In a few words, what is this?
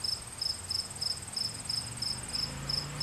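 cricket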